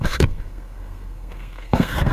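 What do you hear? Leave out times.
Hard plastic toy truck being handled on a carpet: a few sharp clicks and knocks.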